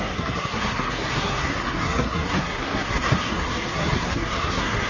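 Sur-Ron Ultra Bee electric dirt bike ridden over a rocky trail: a steady whine from the electric motor and chain drive over a constant clatter and rattle of the bike crossing loose rocks.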